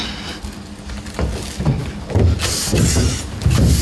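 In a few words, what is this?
human hissing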